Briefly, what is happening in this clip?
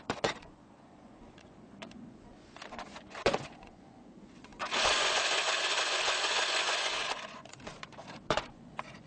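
Vintage TOMY toy sewing machine running.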